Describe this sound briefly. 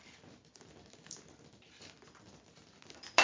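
Steel hammer striking a rubble stone held in the hand, trimming it to shape to fit a gap in the wall.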